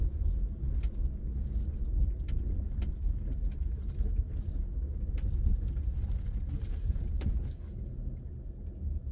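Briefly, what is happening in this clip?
Subaru XV driving up a gravel and cobbled mountain track, heard from inside the cabin: a low engine and tyre rumble with stones clicking and knocking under the tyres.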